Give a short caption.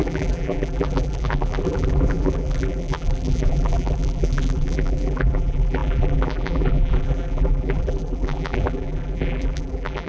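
New Year's Eve fireworks and firecrackers going off all around: a dense, continuous run of sharp cracks and bangs over a steady low rumble.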